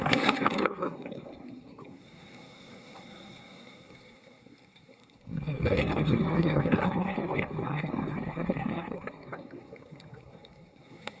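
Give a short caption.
Scuba diver's exhaled bubbles from the open-circuit regulator, heard up close underwater.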